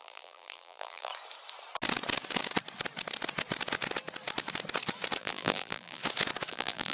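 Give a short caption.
Ground fountain firework spraying sparks with a hiss.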